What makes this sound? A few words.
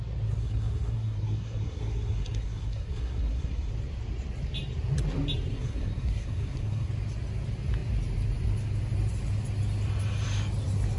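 truck engine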